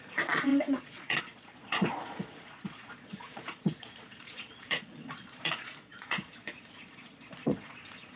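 Spoons tapping and scraping against plates and bowls as people eat, a sharp clink roughly once a second at irregular intervals.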